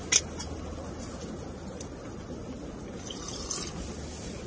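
Hot-pot broth simmering in a stainless steel bowl on a tent stove: a steady bubbling with a low hum underneath and a few light clicks.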